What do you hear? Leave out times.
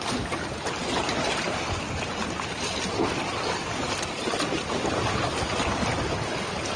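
Seawater washing and lapping against the rocks of a breakwater, with wind buffeting the microphone. A few brief sharp clicks stand out.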